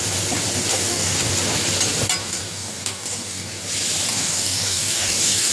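Food sizzling on a steel teppanyaki griddle while a metal spatula scrapes and clinks against the cooking surface. The sizzle drops for about a second and a half midway, with a couple of sharp metal clicks.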